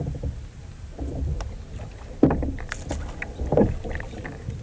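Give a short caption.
Kayak on the water: a steady low rumble of water against the hull.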